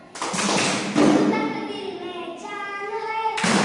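Qawwali performance: held sung notes carried between two loud sudden bursts, one about a third of a second in and another just before the end, with hand-clapping.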